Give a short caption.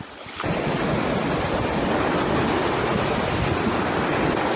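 Strong wind rumbling on the microphone over surf on a rocky shore.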